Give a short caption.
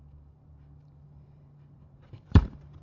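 Small clicks and knocks from a wooden jewellery box being handled, over a low steady hum.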